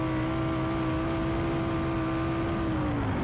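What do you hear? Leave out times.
A 410 sprint car's methanol-burning V8 engine at racing speed on a dirt oval, heard from on board the car.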